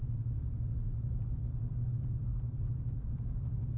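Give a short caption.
Steady low rumble of a car driving on a wet road in the rain, heard from inside the cabin: engine and tyre noise with a faint hiss.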